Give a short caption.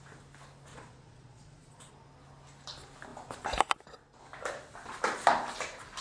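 Kelpie-mix dog chewing raw beef tail and chicken from its bowl, crunching through bone in irregular sharp cracks and crackles.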